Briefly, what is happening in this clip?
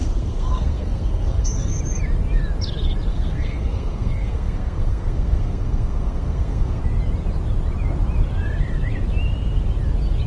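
Birds chirping and singing in many short, scattered calls, over a steady low rumble of outdoor background noise.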